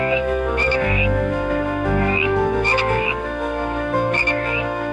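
A frog calling: short croaks, each a sharp click followed by a quick upward sweep in pitch, repeated about once a second and stopping a little before the end.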